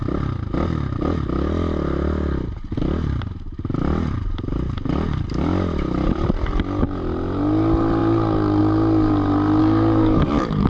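Avantis 250 enduro motorcycle engine revving in uneven bursts, the pitch rising and falling with the throttle for most of the time. Near the end it is held at steady high revs for about three seconds, then cuts off suddenly.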